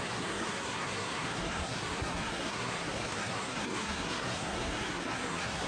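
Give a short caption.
Mountain stream water rushing in a steady, even hiss.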